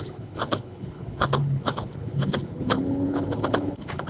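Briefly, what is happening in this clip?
Needle felting: a barbed felting needle stabbing repeatedly through wool into a foam pad, making soft, irregular clicking pokes, a few close together at times.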